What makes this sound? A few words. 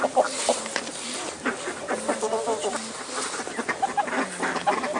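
chicken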